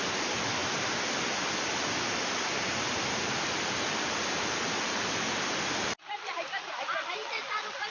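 Fast-flowing floodwater rushing down a street, a loud, steady rush of water that cuts off abruptly about six seconds in. After the cut, people's voices over quieter running water.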